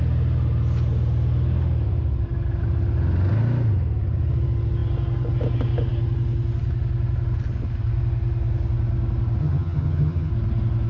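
A Can-Am Commander side-by-side's engine running, heard from inside the cab, with a brief rev that rises and falls about three and a half seconds in, then running steadily.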